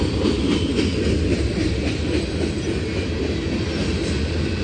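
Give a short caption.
Freight train cars, tank cars and covered hoppers, rolling steadily past: a continuous rumble of steel wheels on rail, with scattered clicks as the wheels cross rail joints.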